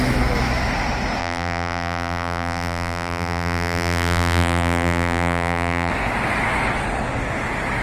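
Steady road traffic noise: cars and trucks running on a busy multi-lane city road.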